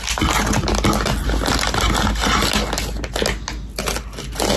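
Small clear plastic bead packets crinkling and rustling as they are handled, with a run of light, irregular crackles and ticks.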